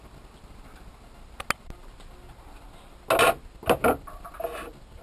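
Sharp clicks and knocks of a small plastic grease tub being handled and its screw lid opened: a single click about one and a half seconds in, a quick cluster a little past halfway, then two more and a faint rattle, over a steady background noise.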